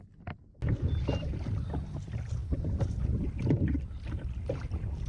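Wind buffeting the microphone in a loud, low rumble that starts abruptly about half a second in, over water slapping on a kayak. Scattered light clicks and knocks sound through it.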